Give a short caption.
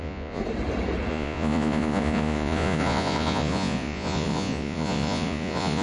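JR Freight EF210 electric locomotive and its container freight train passing at speed.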